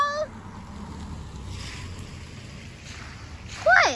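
A high-pitched, wavering squeal from a person's voice that trails off about half a second in, then a few seconds of quiet outdoor background, and near the end a second short cry sliding down in pitch.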